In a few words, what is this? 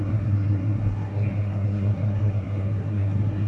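machine hum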